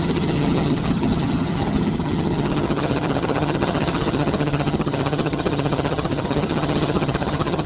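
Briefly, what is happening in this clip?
Kamov Ka-52 attack helicopter's coaxial rotors and engines running loud and close as it lifts off and flies overhead. The sound changes abruptly several times.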